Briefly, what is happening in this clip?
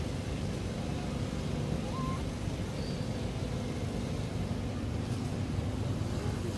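Steady low hum of an engine running at idle, with no change in pitch.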